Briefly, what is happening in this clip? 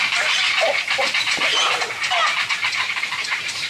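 Grey heron nestlings in a breeding colony calling: a dense chatter of many overlapping calls mixed with rapid clicks.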